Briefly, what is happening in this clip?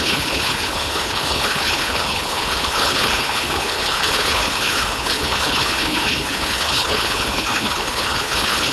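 Coal hopper cars of a long freight train rolling past: a steady roar of steel wheels on rail.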